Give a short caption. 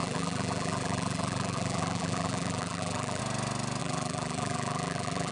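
Small engine of a modified riding lawn mower running under load as it drives through creek water and mud, its pitch wavering up and down with the throttle. Water churning around the wheels.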